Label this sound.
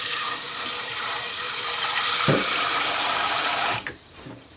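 water tap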